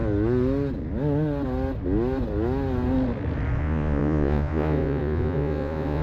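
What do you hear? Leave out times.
A Beta 300 RR two-stroke enduro motorcycle's engine, recorded onboard while racing on sand.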